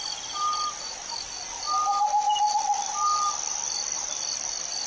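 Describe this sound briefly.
Owl calls.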